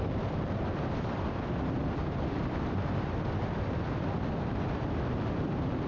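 Harley-Davidson V-twin motorcycle engine running steadily on the road, mixed with a constant rush of wind over the microphone.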